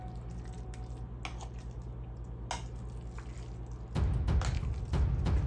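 A metal spoon clinks sharply twice against a glass baking dish of casserole mixture, then from about four seconds in come the irregular wet sounds of the thick chicken, broccoli and rice mixture being pressed down into the dish by hand.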